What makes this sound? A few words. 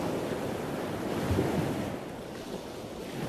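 ocean waves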